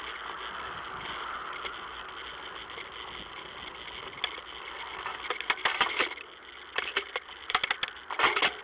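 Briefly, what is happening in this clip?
Wind and road noise on a Rollei Racy HD+ action camera's microphone during a bicycle ride.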